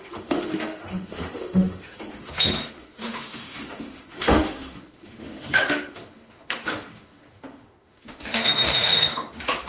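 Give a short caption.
Clattering and crashing of bottles and small objects knocked off a bathroom sink and counter, with clinks and knocks over and over as cats scramble through.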